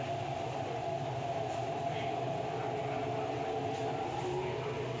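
MTR East Rail line R-Train (Hyundai Rotem electric multiple unit) running steadily along the line: an even rumble of wheels and running gear with a steady hum, no change in pitch.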